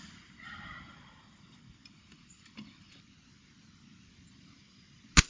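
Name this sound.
air rifle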